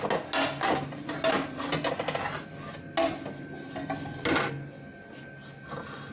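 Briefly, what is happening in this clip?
Metal spatula scraping and clinking against a metal pizza pan as the pizza is worked loose and slid onto a plate.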